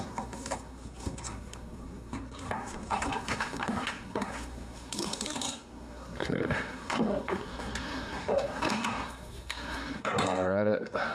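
Hands handling small plastic pipe fittings and a roll of PTFE (Teflon) thread tape: irregular small clicks, taps and rustling as the tape is pulled and wrapped around a threaded fitting.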